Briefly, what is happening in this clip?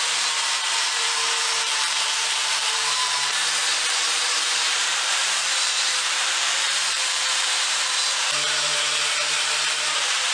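Handheld power tools grinding an O1 steel knife blank.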